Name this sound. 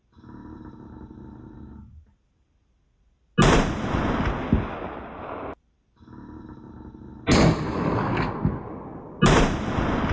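rifle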